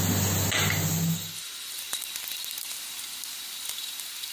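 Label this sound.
LED strip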